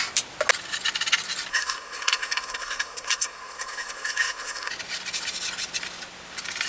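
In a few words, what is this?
wood handling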